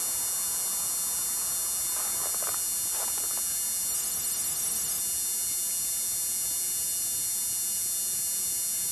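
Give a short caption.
Steady hiss with a thin high-pitched whine from the camcorder's own recording noise, and no clear sound event.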